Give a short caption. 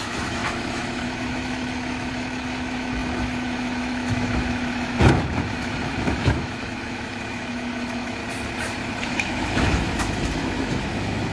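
Mack LEU garbage truck with a Labrie Helping Hand automated arm at work: the engine and hydraulics hum steadily while the arm dumps a cart, with a couple of sharp knocks.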